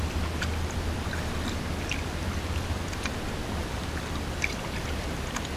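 Kayak paddling: small irregular drips and splashes of water off the paddle and against the hull, over a steady low rumble.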